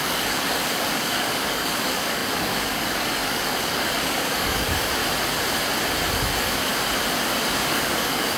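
Heavy rain pouring down as a loud, steady hiss. A couple of dull low thumps come about halfway through.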